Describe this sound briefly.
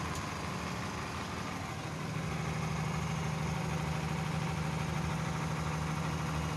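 Generator set's engine running at a steady speed.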